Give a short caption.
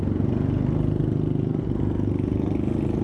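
Street traffic heard from a moving bicycle: motorcycle and tricycle engines running close by over a steady low rumble.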